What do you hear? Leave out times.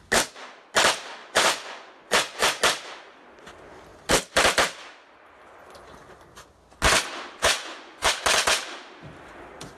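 MP5 submachine gun fired on full auto.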